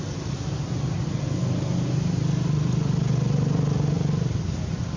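A motor vehicle's engine running, a low hum that grows louder about two seconds in and eases off near the end.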